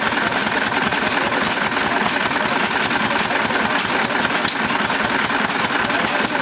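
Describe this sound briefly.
Antique hit-and-miss stationary gas engines running steadily, including a hopper-cooled Sandwich engine.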